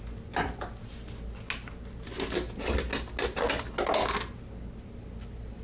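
Small plywood strips clicking and knocking against a plywood panel as they are set down and fitted along its edges: a single click about half a second in, then a quick run of clattering knocks in the middle.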